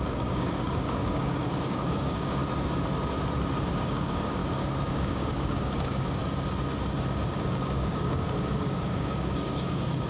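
Steady drone of a vehicle travelling along a busy highway: low engine hum mixed with road and wind noise, with a thin steady whine above it.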